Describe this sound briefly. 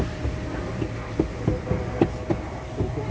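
Irregular sharp clicks and taps of plastic interior trim being pressed back into place along the headliner edge as a dashcam wire is tucked in, about a dozen in all, over a steady low hum.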